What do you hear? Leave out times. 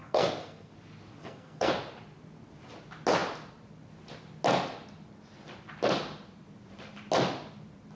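Feet in sneakers landing from 180-degree squat jumps on a plank floor.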